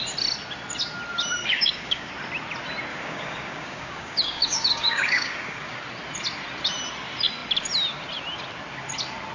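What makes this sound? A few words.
songbird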